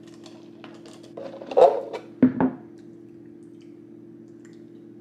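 Table eating sounds: small clicks of a fork and dishes, with a louder brief sound about one and a half seconds in and another shortly after, over a steady low hum.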